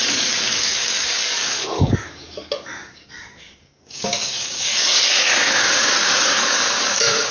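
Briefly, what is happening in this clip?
Loud sizzling of food in a hot pan, in two stretches that each start abruptly, with a low knock between them.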